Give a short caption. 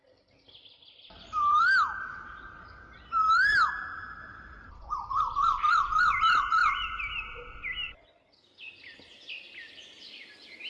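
Birds chirping and trilling in short phrases.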